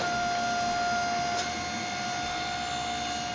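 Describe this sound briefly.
25-ton hydraulic forging press running with a steady high whine from its pump while it squeezes a red-hot canister billet, with a few sharp clicks.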